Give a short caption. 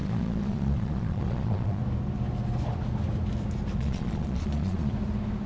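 A boat's engine running steadily while the boat is underway.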